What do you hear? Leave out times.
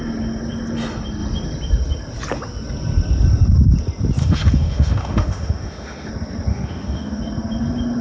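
Steady, high-pitched chorus of insects, over a faint low hum.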